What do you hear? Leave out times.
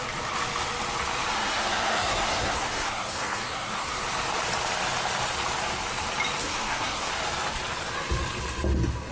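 Deep-frying oil mixed with a large amount of water, bubbling and sizzling violently as floured chicken pieces fry in it: the water in the oil is boiling off.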